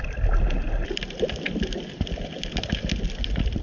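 Underwater sound from a camera submerged on a coral reef: a wash of moving water with many scattered sharp clicks and crackles, and a low rumble in the first second.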